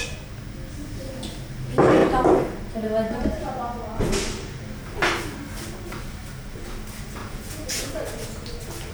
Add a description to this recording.
Projet ado : Dans la cuisine ils préparent le repas de la soirée ado. Dans le cadre de l’appel à projet culturel du Parc naturel régional des Ballons des Vosges “Mon village et l’artiste”